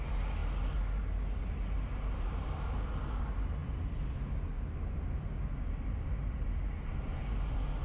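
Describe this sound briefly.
Car driving along a city road, heard from inside the cabin: a steady low rumble of engine and tyres.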